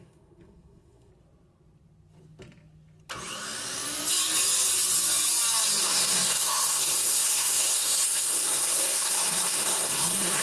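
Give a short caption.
Handheld corded circular saw cutting a sheet of plywood.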